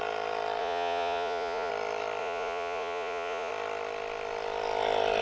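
Portable electric tire inflator running steadily as it pumps air into a flat bicycle tire, then cutting off abruptly at the very end.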